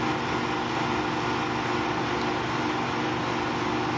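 Steady low room hum with a faint even hiss, unchanging throughout.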